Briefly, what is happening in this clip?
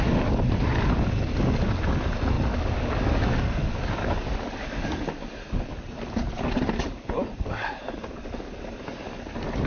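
Wind buffeting the microphone as a mountain bike rolls fast over rough rock, with many sharp knocks and rattles from the tyres and bike.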